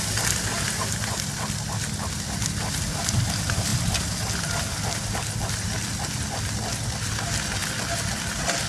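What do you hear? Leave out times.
Dog sulky rolling along a dirt road behind a trotting Great Dane: a steady low rumble with many small scattered ticks and crunches.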